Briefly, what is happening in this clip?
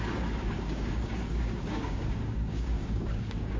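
Land Rover Freelander driving off road: the engine runs steadily under load, with wind and rumble from the rough ground.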